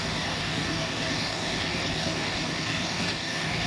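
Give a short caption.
Engine-driven sawmill saw running steadily while a pine log is fed through it, with the motor's fast even pulsing underneath.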